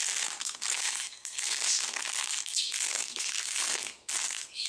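Clear plastic packaging crinkling in a run of short bursts with brief pauses, as hands squeeze and handle a foam pancake squishy sealed inside it.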